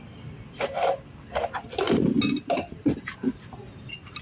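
Small loose metal parts, bolts and washers from a dismantled truck air dryer, clinking and knocking as they are picked up and moved by hand. A handful of short sharp clinks, bunched together and loudest a little past the middle.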